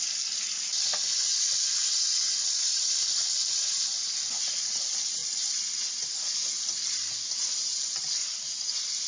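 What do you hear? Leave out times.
Chicken pieces frying in hot oil with garlic-ginger paste in a metal wok: a steady sizzle.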